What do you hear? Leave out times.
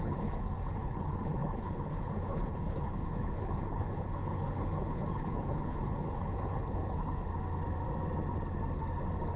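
Motorcycle engine running steadily while riding a gravel road.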